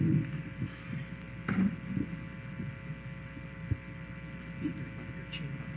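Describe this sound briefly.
Steady electrical hum of the sound system, under faint, muffled voices from a waiting audience and a couple of soft knocks.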